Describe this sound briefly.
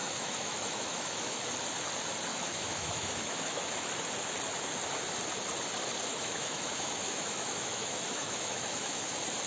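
Shallow mountain stream running over rocks in small cascades: a steady, even rush of water.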